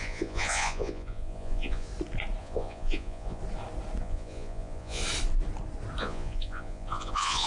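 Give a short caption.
Close-up eating of a bacon burger and chicken nuggets.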